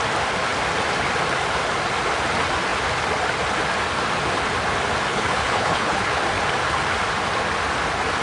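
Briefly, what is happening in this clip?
The Boise River in spring flow, rushing steadily over a shallow riffle and a submerged log: a constant, even hiss of moving water.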